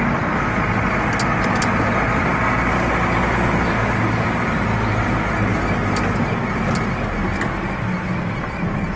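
Car engine and road noise heard from inside the cabin as the car drives slowly over a sandy dirt street. A few short, sharp clicks or rattles are heard along the way.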